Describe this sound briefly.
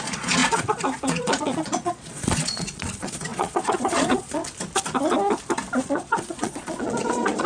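A flock of backyard hens, silkies among them, clucking in many short overlapping calls.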